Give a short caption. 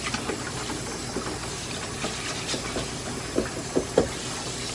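Steady background rush with scattered light clicks and taps as a cat is combed with a metal comb on a stainless-steel exam table.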